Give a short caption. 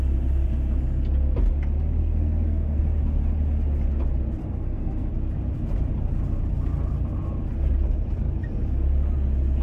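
Doosan DX55 mini excavator's diesel engine running steadily under load while the bucket digs into compacted gravel, with a few sharp clicks and knocks from the bucket and stones.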